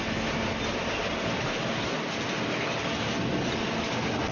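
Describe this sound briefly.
Steel chain-and-slat infeed conveyor of a cardboard baler running, a steady mechanical clatter of chain and plates.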